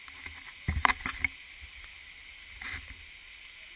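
Scuffs and knocks of a hiker climbing a rock slope with a handheld camera: a sharp burst about a second in and a smaller one about three seconds in, over a steady hiss.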